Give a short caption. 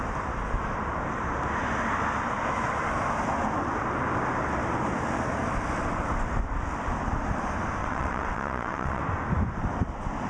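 Steady road traffic noise, a continuous rushing hum that swells and fades a little as vehicles pass.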